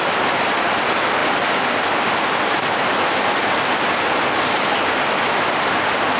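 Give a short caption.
Hard rain falling steadily, with scattered sharp ticks of drops striking nearby.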